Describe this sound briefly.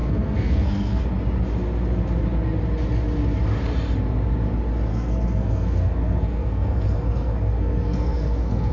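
MTR Tsuen Wan Line M-train heard from inside the car as it brakes into a station: a steady low rumble of wheels on rail.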